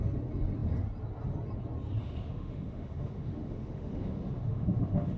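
Historic streetcar running along the track, heard from inside the car: a steady low rumble.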